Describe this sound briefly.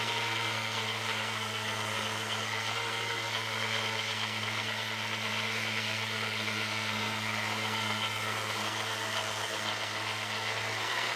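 Festool Rotex sander running steadily with its pad pressed on a wooden post, sanding paint off the bare wood.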